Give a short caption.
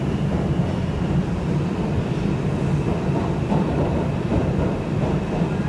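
Interior of an R142 subway car running at speed between stations: a steady rumble of wheels on rail, with a faint steady high whine above it.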